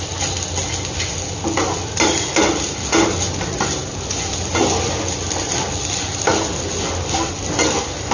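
Wooden spatula stirring and scraping grated coconut and whole spices around a non-stick frying pan as they dry-roast over a low flame with no oil, in irregular strokes about every half second to second, over a faint steady hiss from the pan.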